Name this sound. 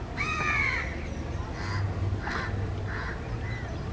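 crow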